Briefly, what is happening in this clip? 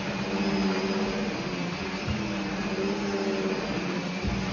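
Maytag Satellite vacuum cleaner running while vacuuming, a steady whirring rush of motor and airflow.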